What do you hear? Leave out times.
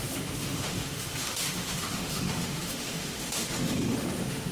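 Thunderstorm at night.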